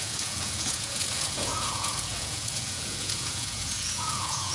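Egg-dipped bread slices frying in butter in a nonstick pan, sizzling steadily with small crackles.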